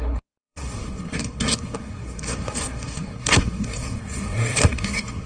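Donkey hoof being pared with a long flat shovel-style hoof knife pressed down against a wooden block, each stroke giving a crisp crack as a slice of horn shears off, about one a second, the loudest in the second half.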